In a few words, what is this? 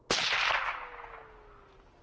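rifle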